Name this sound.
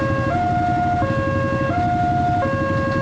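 level crossing alarm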